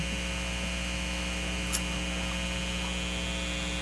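Steady, faint electrical mains hum, with one faint click about two seconds in.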